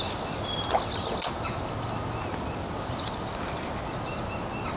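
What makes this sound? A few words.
animal calls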